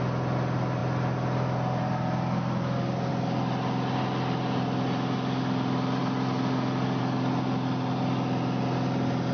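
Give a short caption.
Single-engine light aircraft's piston engine and propeller droning steadily in flight, heard from inside the cabin.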